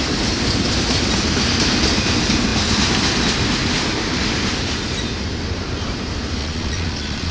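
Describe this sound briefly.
Double-stack intermodal well cars rolling past at speed: a continuous rumble and rattle of steel wheels on the rails.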